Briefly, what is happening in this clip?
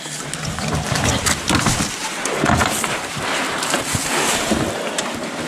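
Twigs, branches and dry bank grass crackling and scraping along a canoe's hull as it is hauled through brush at the stream's edge.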